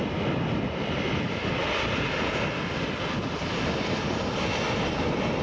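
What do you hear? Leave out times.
Airbus A321-200 jet engines running at low power as the airliner taxis past: a steady jet rush with a faint high whine.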